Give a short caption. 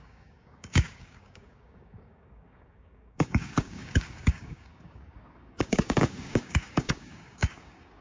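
Aerial fireworks shells bursting in a display: sharp bangs.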